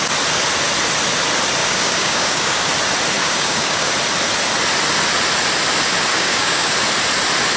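Cascading mountain waterfall: a steady rush of falling water.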